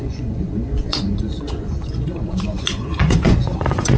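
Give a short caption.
Eating sounds.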